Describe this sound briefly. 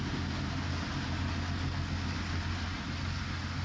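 Steady low drone of motorboat engines on the canal, over an even wash of water and background noise.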